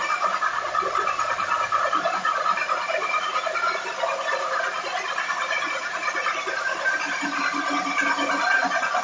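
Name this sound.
belt sander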